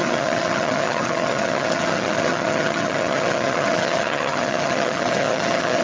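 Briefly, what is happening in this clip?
MS Maschinenbau sawmill line running: the motors, conveyors and circular saw blades give a loud, steady mechanical hum with a constant tone.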